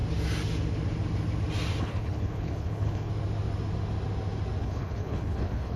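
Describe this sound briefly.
A diesel freight train.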